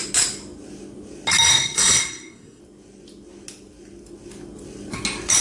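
A metal spoon and ceramic and glass dishes clinking. A few light taps, then two loud ringing clinks close together about one and a half seconds in, a quiet stretch, and more light taps near the end.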